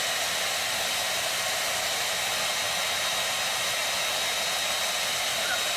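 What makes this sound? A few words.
hair dryer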